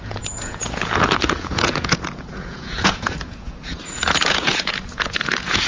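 Plastic birdseed bags rustling and crinkling as they are handled and swapped, with irregular crackles and clicks.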